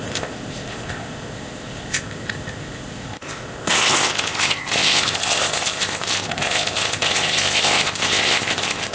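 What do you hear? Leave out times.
Clear plastic bags crinkling as the bagged plastic toy pieces are handled, with scattered clicks and knocks of hard plastic.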